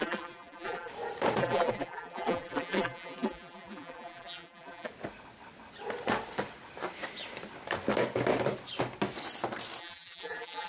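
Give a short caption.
Cardboard retail box of a computer mouse handled on a glass-topped desk: crinkling, rustling and scraping of the packaging.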